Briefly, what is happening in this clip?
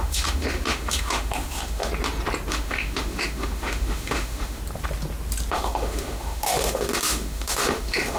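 Close-miked biting and chewing of frozen ice cream bars.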